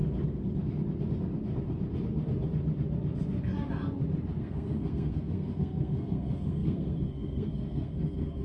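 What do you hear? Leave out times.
Kawasaki/Sifang C151A metro train running and slowing into a station, heard inside the carriage: a steady rumble of wheels on rail, with the knocking of its badly flat-spotted wheels.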